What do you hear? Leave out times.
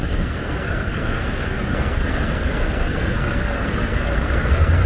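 City intersection traffic on a wet road: car and truck engines running and tyres hissing on wet asphalt.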